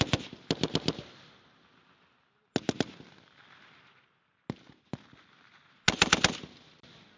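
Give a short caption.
M2 .50-calibre heavy machine gun firing short bursts of a few rounds each.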